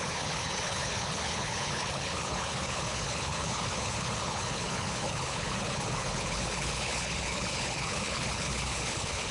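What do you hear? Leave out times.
Water pouring over a low mill dam in a steady rush.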